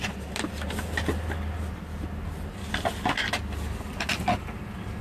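Scattered soft clicks and rustles of plush stuffed toys being handled and rummaged through, with a few clusters of quick clicks, over a faint steady low hum.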